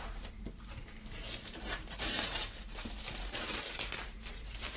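Plastic shrink-wrap film crinkling and rustling as it is pulled off a cardboard box.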